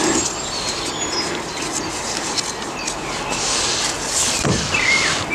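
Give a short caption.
Nylon hammock webbing being handled and pulled tight around a tree trunk, rustling.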